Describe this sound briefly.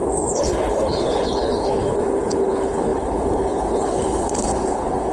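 Distant Airbus A330-200 jet engines, a steady low rumble as the airliner rolls out along the runway after landing.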